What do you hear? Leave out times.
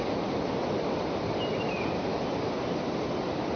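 Ocean surf washing steadily over rocks at the foot of a cliff.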